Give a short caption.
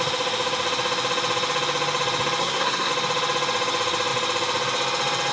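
A motor running steadily: a continuous mechanical drone that holds one pitch throughout.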